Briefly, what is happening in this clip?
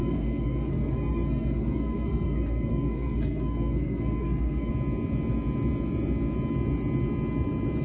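Steady roar of an airliner in flight heard from inside the cabin: jet engine and airflow noise, with a constant high whine over it.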